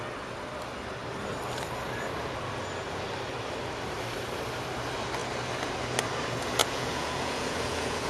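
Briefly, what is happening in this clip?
An engine running steadily with a low hum, slowly growing louder.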